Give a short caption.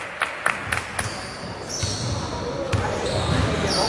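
Basketball bouncing on a hardwood court floor during a game.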